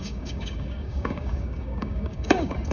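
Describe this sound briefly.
Tennis rally.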